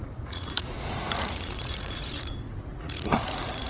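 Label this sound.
fishing reel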